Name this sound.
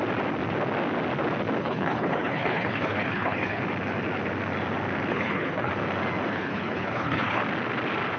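engine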